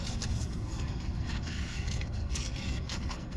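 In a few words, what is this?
vehicle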